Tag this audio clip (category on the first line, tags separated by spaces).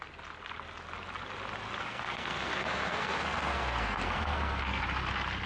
Sound effects > Vehicles
driving combustionengine car